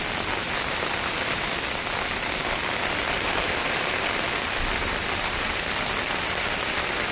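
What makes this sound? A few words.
rain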